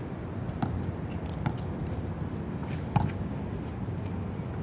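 A basketball bouncing on asphalt: several sharp knocks at uneven intervals, the loudest about three seconds in, over a steady rushing background noise.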